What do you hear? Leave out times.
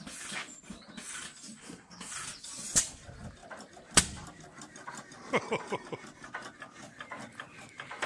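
Vintage stationary hit-and-miss engine running slowly.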